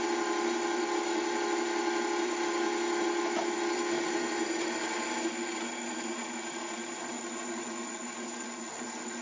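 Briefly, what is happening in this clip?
Hans Schreiner metal-cutting band saw running, its blade cutting through clamped metal stock as the saw arm lowers.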